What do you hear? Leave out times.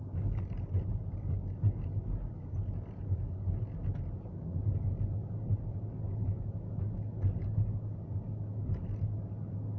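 Road and engine noise of a moving car heard from inside the cabin: a steady low rumble, with scattered light rattles and knocks.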